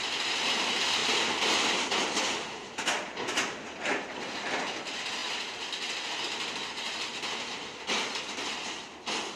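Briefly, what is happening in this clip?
Car-carrier freight train rolling past: a steady, loud rolling noise of steel wheels on rail, with sharp clacks at irregular intervals as the wheels cross rail joints.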